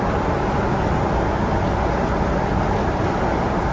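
Steady cabin noise of a Boeing 777-200LR airliner in flight: an even, low rumble of engines and airflow.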